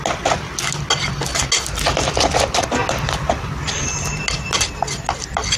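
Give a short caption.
A spoon stirring thick banana and flour batter in a glass bowl: frequent irregular clicks and taps of the spoon against the glass over soft wet squelching of the batter.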